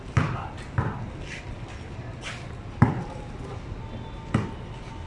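Basketball bouncing on a paved court: four separate, irregularly spaced thumps, the loudest about two and a half seconds in.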